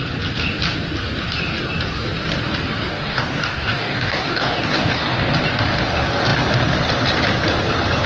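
Model train rolling over sectional track and a turnout: a run of light clicks from the wheels crossing the rail joints and points, sparse at first and coming thick and fast from about three seconds in as the locomotive and cars pass, over a faint hiss.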